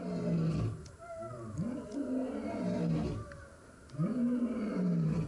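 Lion roaring: a series of deep roars, each about a second long and rising then falling in pitch, with short pauses between them.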